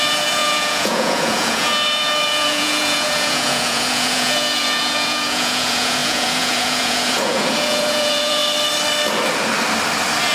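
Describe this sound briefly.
Three-spindle CNC router carving a wooden door panel: a steady hiss of cutting and dust extraction.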